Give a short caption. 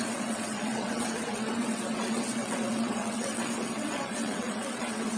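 Cordless hair clipper running with a steady hum, cutting hair over a comb to blend a fade.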